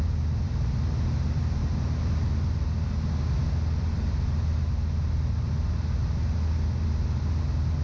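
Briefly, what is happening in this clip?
Steady drone of a Piper Warrior II's four-cylinder Lycoming engine and propeller in cruise, heard from inside the cabin.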